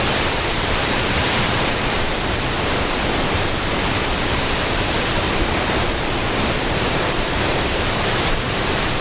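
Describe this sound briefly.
Loud, steady rush of water.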